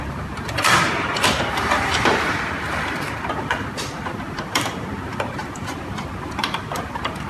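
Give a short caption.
Scattered light clicks and taps of a screwdriver and plastic parts being handled on an air-conditioner indoor unit.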